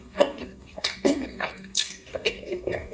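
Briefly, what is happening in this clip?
Close-miked chewing of spicy stir-fried webfoot octopus (jjukkumi): an irregular stream of wet, squishy smacks and clicks from the mouth.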